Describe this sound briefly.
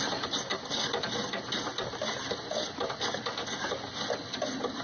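Irregular light clicking and ticking as a new exhaust gas temperature sensor is turned by hand to start its threads in the exhaust port, its wire and fingers knocking against nearby parts.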